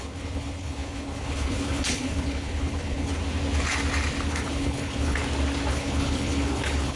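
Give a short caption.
Steel horseshoe being fitted to a horse's hoof: a few sharp, irregular metallic clinks and taps as it is set and positioned, over a steady low hum.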